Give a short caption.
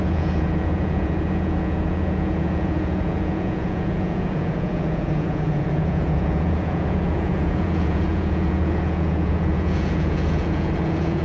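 Volvo Endurance single-deck bus heard from inside the saloon while it drives: a steady, loud diesel engine drone with road and body noise.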